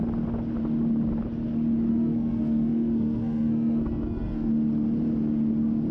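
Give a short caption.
Sea-Doo personal watercraft engine running at a steady cruising pitch.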